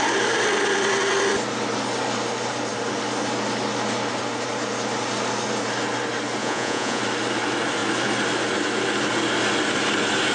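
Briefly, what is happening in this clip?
Clausing metal lathe running while a large taper-shank twist drill cuts into aluminum stock: a steady motor hum under a dense cutting noise.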